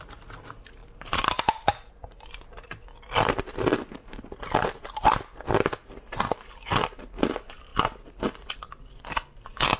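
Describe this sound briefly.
Hard clear ice being bitten and chewed close to a clip-on microphone.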